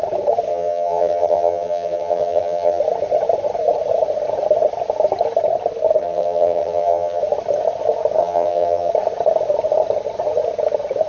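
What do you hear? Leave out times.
Steady, muffled midrange rushing noise, unchanging throughout: ambient water sound picked up by an underwater camera.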